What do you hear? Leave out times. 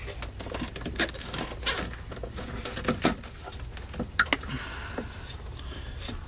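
Plastic wiring harness clips and connectors being handled and snapped onto a mounting plate in an engine bay: irregular sharp clicks and rustling of plastic loom, with a faint low hum underneath.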